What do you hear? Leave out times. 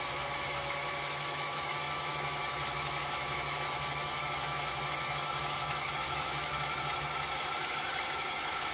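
Janome HD1000 sewing machine's motor running steadily, driving the bobbin winder as it fills a bobbin.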